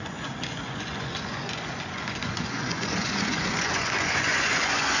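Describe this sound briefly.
Toy steam locomotive running on plastic track: its motor and gears make a steady mechanical whir with rapid clicking.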